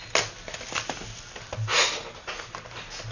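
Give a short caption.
A cardboard trading-card hobby box being unwrapped and opened by hand: plastic wrap crinkling and cardboard scraping in quick, irregular clicks and swishes.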